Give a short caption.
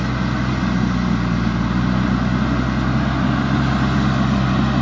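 Diesel engine of a JCB 3DX backhoe loader running steadily under load as it pushes and levels soil with its front bucket.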